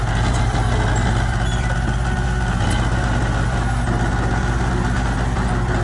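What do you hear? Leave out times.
Small Komatsu crawler bulldozer's diesel engine running steadily as it pushes soil.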